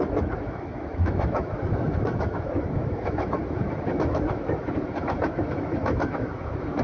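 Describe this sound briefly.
Narrow-gauge steam train running, heard from the coach, with wheels clicking irregularly over the rail joints.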